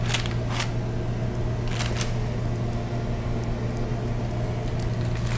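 A few soft rustles of baking parchment as a thin sponge cake layer is handled and set down, over a steady low hum.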